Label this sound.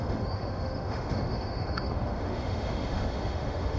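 train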